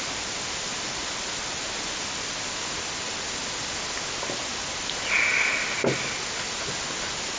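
Steady hiss, with one sharp click about six seconds in, as a man drinks beer from a glass.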